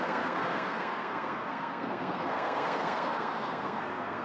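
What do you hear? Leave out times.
Jet noise from an Airbus A330-243's two Rolls-Royce Trent 700 turbofans at takeoff power.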